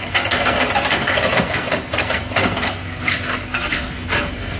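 Rapid, irregular metallic clicking and clinking, thick for about the first three seconds and then thinning out, over a faint steady hum.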